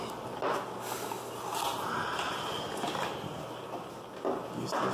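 About five light knocks and clacks as small plastic power adapters and packaged parts are set down on a table, with soft handling rustle between them.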